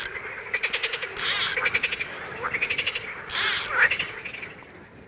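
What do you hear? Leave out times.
Frogs croaking in chorus, many short calls in quick succession.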